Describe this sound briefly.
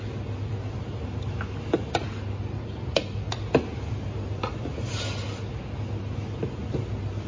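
Cooked rice being scooped out of an electric rice cooker: a plastic rice paddle knocks and taps now and then against the cooker's metal inner pot and the bowl. A steady low hum runs underneath.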